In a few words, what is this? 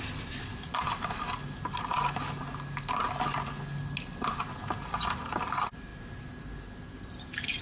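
liquid pouring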